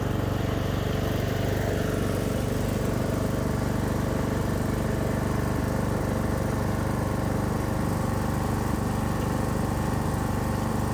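Craftsman LT1000 lawn tractor's 24 hp V-twin engine with dual exhaust, running steadily as the tractor drives along.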